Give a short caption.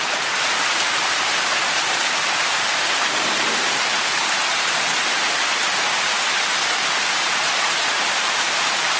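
Hailstorm: hail and rain pelting the ground, leaves and pavement in a steady, dense hiss.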